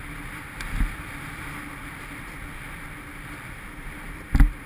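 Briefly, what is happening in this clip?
Snowboard sliding and carving over groomed, packed snow, a steady scraping hiss mixed with wind on the microphone.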